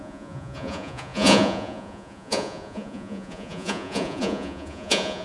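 Steel axle being slid through loosely fitted bearings and bearing plates: metal sliding and knocking, a run of separate clunks and clacks, the loudest a longer scrape about one and a half seconds in.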